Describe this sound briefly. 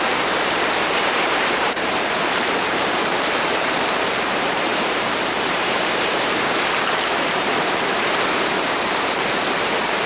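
Steady roar of a whitewater river rapid, water crashing over rocks and standing waves.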